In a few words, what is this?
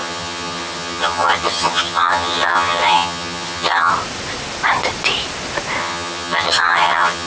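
whisper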